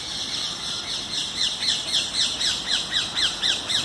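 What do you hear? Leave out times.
A bird calling outdoors: a steady high note.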